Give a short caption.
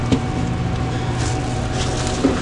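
Steady hum of sandwich-shop equipment with a few scattered knocks and clicks from handling things at the counter.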